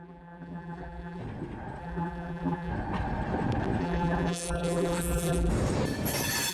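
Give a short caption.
Passenger train running on the rails, heard from an open coach door.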